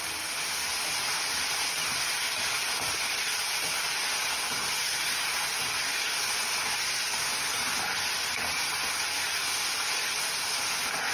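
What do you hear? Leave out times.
Chopped onions and tomatoes sizzling as they fry in a metal kadai, a steady hiss.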